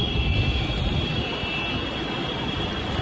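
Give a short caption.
Wind rumbling over a phone microphone on a moving bicycle, with road noise underneath.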